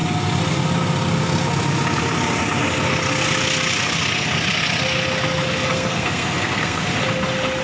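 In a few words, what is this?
level crossing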